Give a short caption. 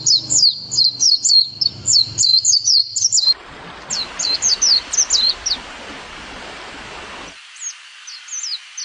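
White-eyes (pleci) singing: fast, high twittering runs of quick chirping notes, in several stretches that change abruptly from one to the next.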